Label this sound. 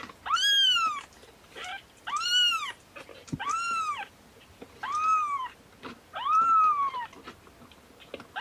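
kitten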